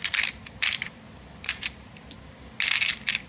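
Small acrylic ear plugs clicking against one another and against a hard plastic compartment box as they are picked out by hand, in scattered clusters of light clicks.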